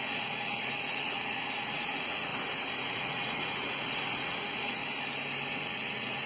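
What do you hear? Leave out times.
Compressed-air paint spray gun hissing steadily.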